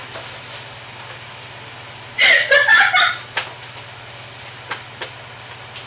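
A man laughing in a short, loud burst about two and a half seconds in, over a steady low electrical hum.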